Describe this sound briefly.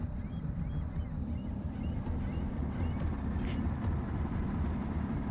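Bass boat's outboard motor running steadily with the boat under way, a loud even low rumble with rushing noise.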